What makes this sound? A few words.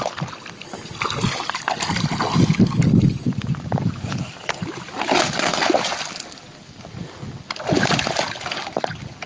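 fish splashing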